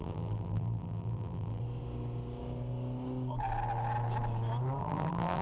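Rally-prepared Honda Civic four-cylinder engine, heard from inside the car, held at steady revs on the start line and then launched: just under three and a half seconds in, tyre noise comes in and the revs climb, with a quick drop at an upshift near the end before they rise again.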